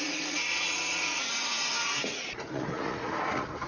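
Bosch 18V cordless circular saw ripping through a plywood board, a steady high whine and hiss that stops suddenly about two and a half seconds in as the cut finishes. Quieter rubbing and scraping of the wood follows.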